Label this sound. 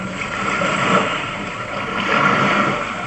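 water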